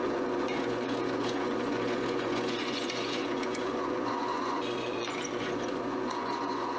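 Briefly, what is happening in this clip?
Drill press running, its twist bit cutting through a metal plate with a steady motor hum and a grinding, scraping sound that swells and eases as the bit bites.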